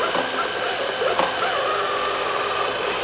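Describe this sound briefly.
Robot vacuum cleaner running on a tile floor: a steady whine from its suction motor and brushes.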